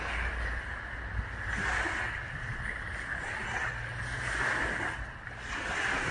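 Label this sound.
waves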